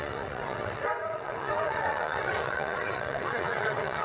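A short horn toot about a second in, over the chatter of a street crowd.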